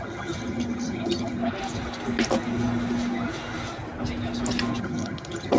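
Craft-table handling noises while ribbon is folded and glued: two sharp double clicks about three seconds apart, over a steady low hum.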